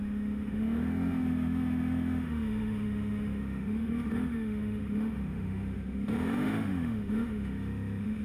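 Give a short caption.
Can-Am Renegade 500 ATV's single-cylinder engine running on a rough trail, its revs rising and falling with the throttle. It eases off early on.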